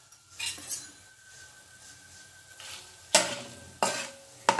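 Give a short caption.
Tempering spices (dried red chillies, dals and mustard, cumin and coriander seeds) frying in a little hot oil in a metal kadai with a faint sizzle.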